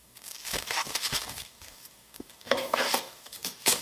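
Crinkling and rustling of a plastic comic-book bag being handled. It comes in two spells of irregular crackles, each a little over a second long.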